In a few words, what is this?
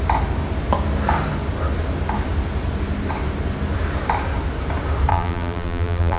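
ticking soundtrack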